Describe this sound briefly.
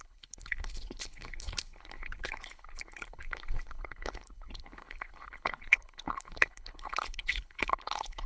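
Slime squished and kneaded close to a binaural microphone: continuous wet squelching with dense crackling clicks and a few louder pops.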